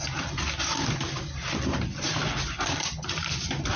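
Light handling noises as items are rummaged about in a box: scattered taps, clicks and rustles, a few of them sharper than the rest.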